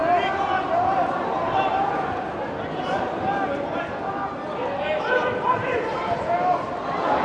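Footballers shouting and calling to each other on the pitch, short overlapping cries over the steady murmur of a small crowd.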